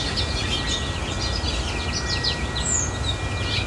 Soundscapes > Nature
Birds breeze bagpipe 08/14/2022
Birds breeze bagpipe
birds, breeze, farm